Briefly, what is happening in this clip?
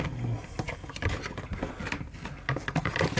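Irregular clicks, taps and light knocks of a circuit board and plastic parts being handled and pressed into an induction cooktop's plastic housing.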